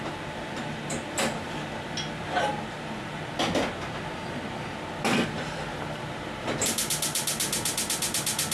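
Click beetle on its back snapping its body to jump, several sharp clicks with the loudest about five seconds in. Later comes a fast, even run of about twenty ticks, roughly ten a second, lasting about two seconds.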